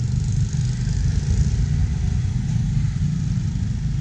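Street traffic noise: motorbike and car engines running along a town road, heard as a steady low rumble with a lighter hiss above it.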